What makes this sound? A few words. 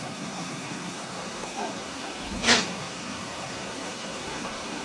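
marsh ambience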